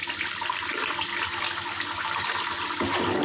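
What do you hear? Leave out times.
Butter simmering into ghee in a kadhai: a steady frying sizzle with many small crackles. It is the last stage of clarifying, with the milk solids browning and the ghee almost done.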